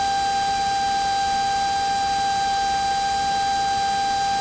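Steady faint high-pitched electrical whine, one constant tone with fainter overtones, over a light hiss in the aircraft's intercom and radio audio feed between transmissions.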